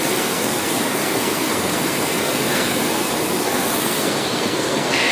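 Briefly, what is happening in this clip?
Toilet paper converting line machinery running: a steady, even mechanical noise with no clear rhythm.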